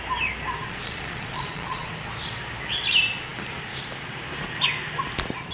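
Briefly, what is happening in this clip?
Birds chirping.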